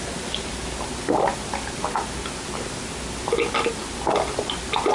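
A person drinking from a tall cup: faint gulps and swallows, about five or six spread a second or so apart.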